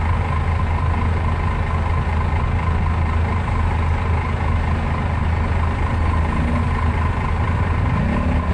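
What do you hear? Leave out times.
A large bus's engine idling close by over steady road traffic.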